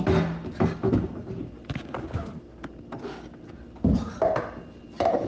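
A kitchen cabinet door knocking as it is opened, then plastic cups clacking as they are taken down and handled on a countertop. The sharpest knock comes about a third of a second in, with scattered clacks after it and another group near the end.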